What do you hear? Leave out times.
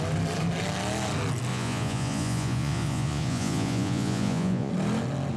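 Several demolition-derby pickup trucks' engines revving up and down at once, their pitches rising and falling over one another, with a few sharp knocks of trucks crashing together.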